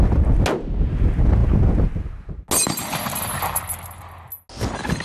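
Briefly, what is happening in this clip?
Wind buffeting the microphone.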